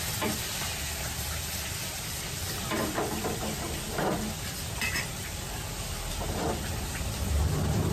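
Beaten egg sizzling steadily in an oiled frying pan, with a few sharp clinks of a spoon stirring beaten egg in a steel bowl.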